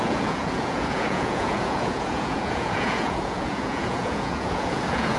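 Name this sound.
train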